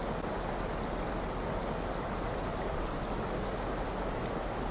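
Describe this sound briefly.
Steady rushing noise like running water, even throughout, with no separate splashes, blows or calls standing out.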